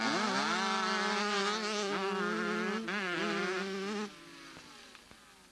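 Small two-stroke dirt bikes, one a Honda CR80, revving up sharply from a standstill and holding high, buzzing revs as they accelerate away. The sound drops away abruptly about four seconds in, then fades.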